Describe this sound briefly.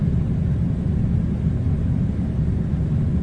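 A steady, low rumbling noise that does not change.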